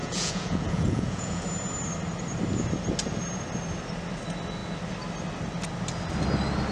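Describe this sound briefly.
Two diesel-electric locomotives running as they roll slowly along the track.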